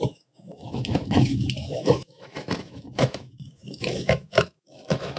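A large cardboard box being dragged and shifted across a desk: cardboard scraping, crunching and rustling in irregular bursts, with a few sharp knocks.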